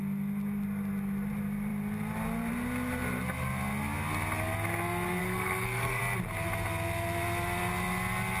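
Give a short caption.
Sportbike engine at racing speed, heard from a camera mounted on the bike.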